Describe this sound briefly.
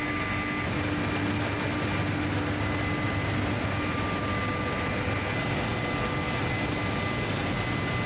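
Induction heat treatment line for steel pipe running: a steady, loud machinery hiss with constant whining tones, the strongest one high-pitched.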